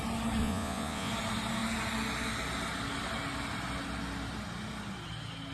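Concrete mixer truck's diesel engine running as the truck drives away, its sound slowly fading as it moves off.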